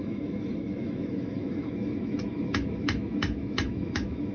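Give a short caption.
Gas forge burner running with a steady roar while the metal heats.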